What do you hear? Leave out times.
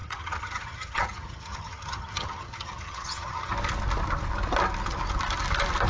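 Fixed-gear bicycle being ridden: a steady rush of tyre and road noise with rattles.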